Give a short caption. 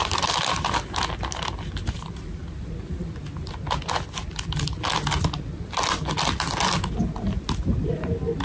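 A plastic 5x5x5 Rubik's cube being turned by hand: layers clicking and scraping as they rotate, in quick irregular runs of turns.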